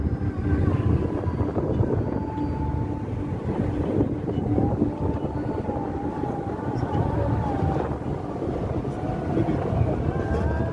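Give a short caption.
Cabin noise of a moving Toyota car at highway speed: steady road and engine rumble with some wind noise. A faint wavering tone comes and goes over it.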